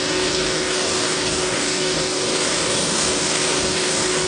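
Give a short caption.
Pressure washer engine running steadily, under the continuous hiss of high-pressure water spraying from a 14-inch BE Whirl-a-Way surface cleaner as it is pushed over concrete.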